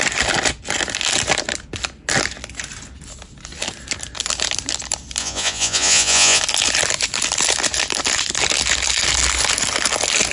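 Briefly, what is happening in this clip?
Foil trading-card pack wrapper crinkling as it is torn open and handled, in quick irregular crackles.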